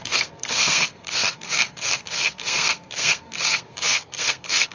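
Cordless drill-driver with a screwdriver bit driving screws into a generator's side cover, running in short bursts about three times a second.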